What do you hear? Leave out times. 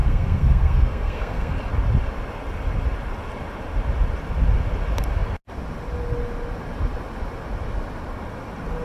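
Wind buffeting the microphone.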